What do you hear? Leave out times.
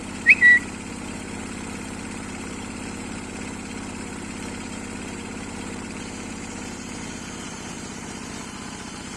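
Landmaster power tiller's single-cylinder diesel engine running steadily under load, belt-driving a circular sawmill blade through a log.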